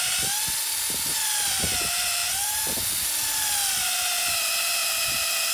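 Cordless drill running continuously, boring a hole an inch or two into a wooden fence post; its motor whine wavers slightly in pitch as the bit takes the load.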